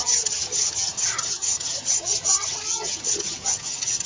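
A box elder spindle being spun by hand in a trumpet vine hearth board: a rapid, even rubbing hiss of wood on wood, about four to five strokes a second, with short wavering squeaks.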